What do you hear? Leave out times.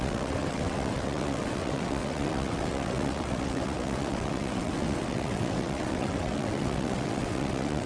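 Waterfall pouring down a rock face into its plunge pool: a loud, steady rush of falling and churning water.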